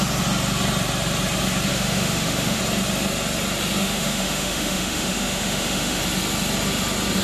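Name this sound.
brush mower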